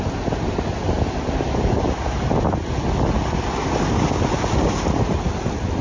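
Surf washing through the rocks and shallows, with wind buffeting the microphone in a steady, loud low rumble.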